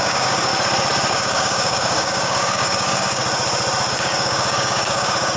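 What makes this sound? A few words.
vehicle engine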